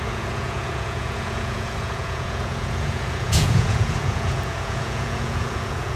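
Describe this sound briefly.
Heavy diesel earth-moving machines running.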